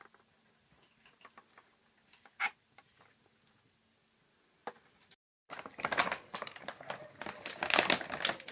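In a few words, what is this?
cats eating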